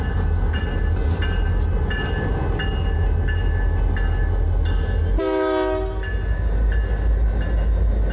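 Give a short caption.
BNSF diesel freight locomotive pulling a train through a road grade crossing, its engine rumbling low throughout.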